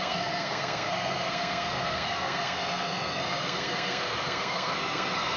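Makita cordless stick vacuum running steadily with its nozzle free in the air: an even rushing hiss with a faint thin high whine over it.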